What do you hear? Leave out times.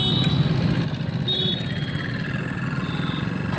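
Street traffic at a busy road junction: motorcycle and auto-rickshaw engines running and passing, with short high-pitched squealing tones cutting in and out several times, and faint voices in the background.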